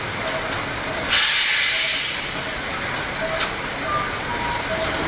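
A bus's pneumatic air release: a sudden loud hiss about one and a half seconds in that fades over about a second, over steady street traffic with faint short beeps recurring.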